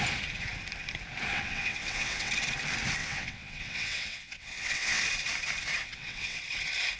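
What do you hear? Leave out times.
Skis scraping and carving on packed snow with wind rushing over a helmet-mounted camera during a downhill ski run.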